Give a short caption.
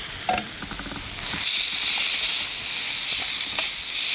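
Beef steak sizzling on a hot charcoal iron.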